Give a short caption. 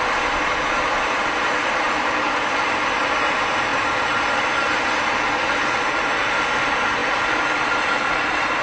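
MAPP gas hand torch burning with a steady hiss as its flame is worked around a hard drive platter.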